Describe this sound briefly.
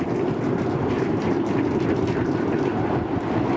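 SpaceX Super Heavy booster's 33 Raptor methane engines firing at full thrust during ascent: a loud, steady, deep rocket rumble with crackling running through it.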